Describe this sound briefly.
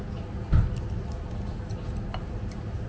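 A few light clicks and taps of wooden chopsticks against a ceramic plate and a wooden counter.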